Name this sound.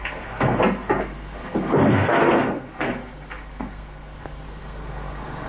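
cupboard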